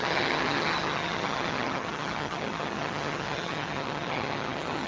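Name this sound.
road traffic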